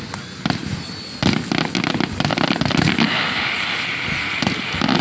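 Aerial fireworks display: shells bursting with sharp bangs, one at the start and another under a second in. About one and a half seconds in comes a rapid volley of bangs and crackle lasting nearly two seconds, and another volley near the end.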